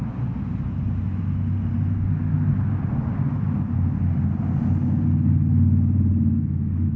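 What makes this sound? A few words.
rumble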